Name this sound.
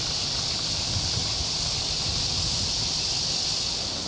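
cicadas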